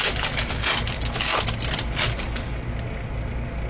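Foil wrapper of an Upper Deck Ultimate Collection hockey card pack crinkling as it is torn open by hand, a handful of short crackles in the first two seconds, then quieter.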